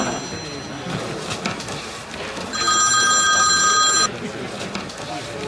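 Telephone ringing: a ring fades out just under half a second in, and another ring comes about two and a half seconds in and lasts a second and a half.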